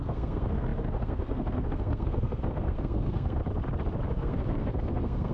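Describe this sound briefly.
Loud, steady wind rush buffeting the microphone of a moving motorcycle.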